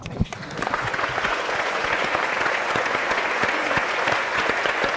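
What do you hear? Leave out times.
Audience applauding.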